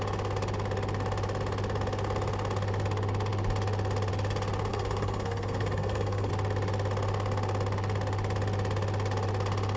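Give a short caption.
A faint steady hum with hiss, unchanging throughout, with no other sounds over it.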